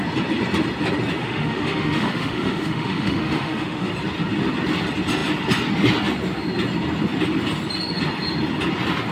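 Steel wheels of a passing freight train's open-top wagons rumbling and clattering steadily over the rails close by, with sharp clicks at rail joints and a brief high wheel squeal about seven and a half seconds in.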